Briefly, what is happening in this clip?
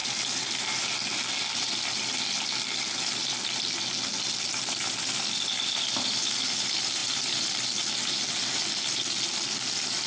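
Hot oil sizzling and crackling steadily as food fries.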